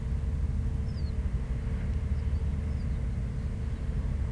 La Faute-sur-Mer, France - Fishing vessels
Fishing vessels going to the mussels, early on the morning during the very low tide. The sound is deaf.